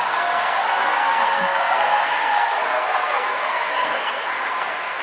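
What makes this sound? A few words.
audience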